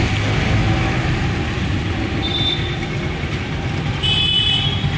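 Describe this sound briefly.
Street traffic at a busy market.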